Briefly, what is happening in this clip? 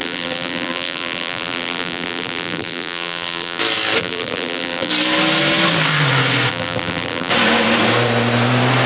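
A pack of GT3 race cars passing at racing speed, several engines overlapping, their revs repeatedly climbing and dropping through gear changes.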